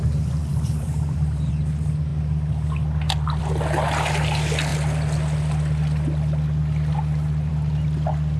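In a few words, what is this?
water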